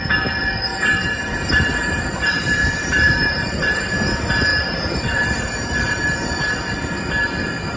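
A North County Transit District Coaster commuter train's coaches roll through a railroad grade crossing with a steady rumble of wheels on rails. The crossing-signal bells ring over it in a steady repeating rhythm.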